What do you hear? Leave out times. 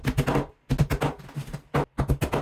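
Hammer driving small nails into the thin fibreboard back panel of an IKEA PAX wardrobe carcass: quick runs of sharp taps, over and over, with a few short pauses.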